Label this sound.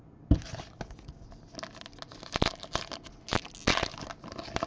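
plastic crinkling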